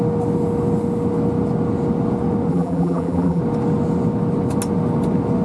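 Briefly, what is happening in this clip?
Steady jet cabin noise inside an Airbus A320-214, heard from a window seat over the wing: a broad rushing drone from the CFM56 engines and the airflow, with a constant mid-pitched hum running through it.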